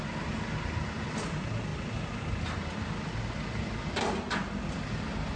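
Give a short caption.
Recovery truck's engine running steadily, with a few sharp metallic clanks over it.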